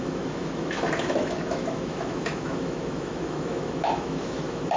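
Heavy cream being poured from a measuring cup into a tall glass container of milk and sugar: a soft liquid pour, with a few faint clicks near the end.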